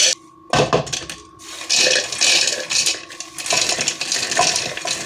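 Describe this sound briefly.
Roasted peanuts poured from a plate into the plastic bowl of a mini food chopper, rattling and clattering as they are pushed in by hand.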